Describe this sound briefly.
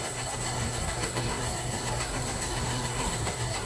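Steady low hum under an even hiss, unchanging throughout, with no distinct events.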